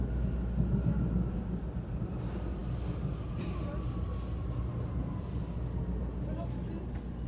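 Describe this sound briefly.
Vienna U-Bahn train running underground, heard from inside the carriage: a steady low rumble with wheel and track noise.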